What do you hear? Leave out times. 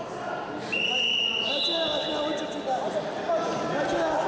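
Many overlapping shouting voices, coaches and spectators calling out during a combat sambo bout.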